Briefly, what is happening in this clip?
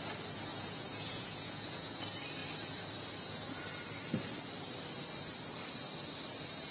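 Steady, high-pitched drone of an insect chorus.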